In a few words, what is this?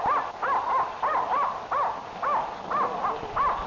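dog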